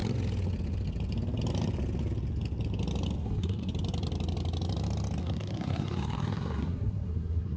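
Motorcycle engine running loud, a V-twin cruiser with short exhausts moving off from a standstill, its note rising briefly near the end as it pulls away; the sound cuts off abruptly at the end.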